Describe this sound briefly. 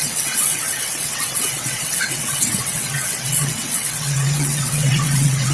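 Heavy rain falling steadily on a yard and trees, a constant hiss.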